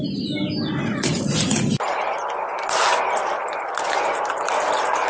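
Pruning shears snipping through cycad fronds at the base: about four short, sharp cuts spread through a quiet stretch.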